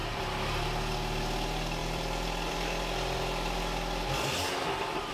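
VW MK6 Jetta GLI's 2.0-litre turbocharged four-cylinder running at a steady idle just after starting, its exhaust now flowing through a new aftermarket CTS Turbo downpipe into the stock muffler. The steady note breaks about four and a half seconds in.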